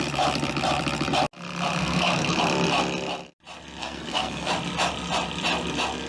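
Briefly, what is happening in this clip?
Model train running on its track.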